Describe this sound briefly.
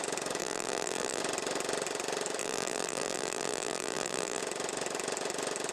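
Action Army AAP-01 gas blowback airsoft pistol firing on full auto in one unbroken burst: a very fast, steady rattle of shots and slide cycling.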